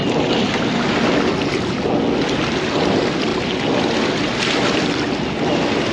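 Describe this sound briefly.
Small waves lapping against a bass boat's hull, with wind on the microphone and a few light clicks and knocks.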